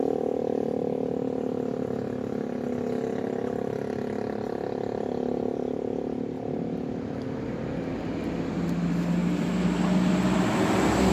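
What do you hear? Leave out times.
Motor vehicles passing on the road.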